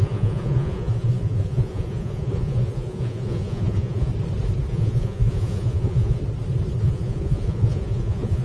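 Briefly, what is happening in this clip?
Car driving on a snow-covered road, heard from inside the cabin: a steady low rumble of engine and tyre noise.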